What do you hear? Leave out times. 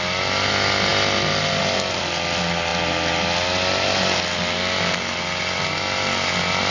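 Engine brush cutter running hard, its pitch rising and falling over and over as the line or blade swings through the grass and weeds.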